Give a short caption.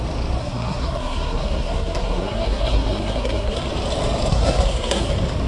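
Traffic heard from a moving Honda scooter: the scooter's engine running under a steady low rumble of wind and road noise.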